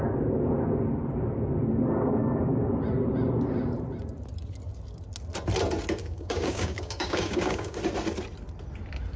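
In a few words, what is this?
geese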